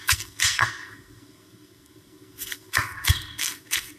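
Stone pestle pounding roasted jalapeños, garlic and baby eggplants in a granite mortar: sharp knocks, a quick run of four, a pause of about a second and a half, then steady pounding about three strikes a second.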